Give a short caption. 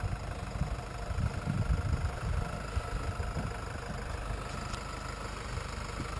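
Jeep Wrangler JK's 2.8-litre four-cylinder turbodiesel running at low revs as it crawls over rock ledges towing a caravan.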